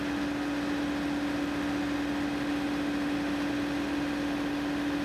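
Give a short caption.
Backhoe loader's diesel engine running steadily at a constant speed, with an even, unchanging hum.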